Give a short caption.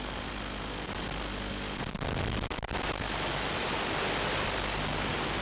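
Steady hiss of analog FPV video-link static, with the racing quadcopter's motors running faintly beneath it.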